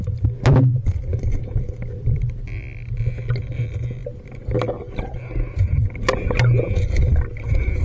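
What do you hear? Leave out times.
Muffled underwater noise through a handheld camera's housing: a steady low rumble with frequent knocks and scrapes as the housing bumps against the diver's scuba gear.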